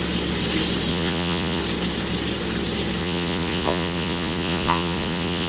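Catfish filet searing in hot shortening in a pan, a steady sizzle with a few sharp pops.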